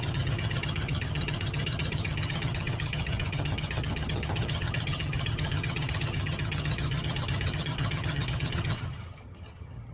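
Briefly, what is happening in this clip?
1982 Harley-Davidson Shovelhead V-twin engine idling after a kick start. It runs at a fast idle.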